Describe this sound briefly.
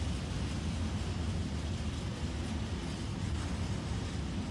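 Freight train of open box wagons rolling past behind a Class 56 diesel locomotive.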